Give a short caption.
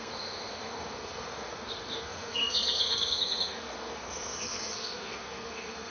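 Steady hum of a large honey bee swarm flying around and settling into a swarm trap box. A few short, fast high-pitched trills stand out over it.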